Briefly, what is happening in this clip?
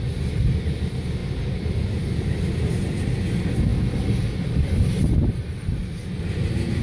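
Freight train of tank cars rolling past at a level crossing: a steady low rumble, muffled from inside a stopped car.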